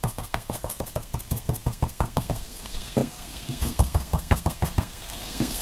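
Rapid, irregular light taps and knocks, several a second, as gold leaf is dabbed down onto the tray.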